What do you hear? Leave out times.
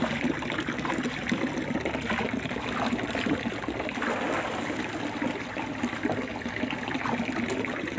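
Steady gush of water pouring and splashing into a shallow pool.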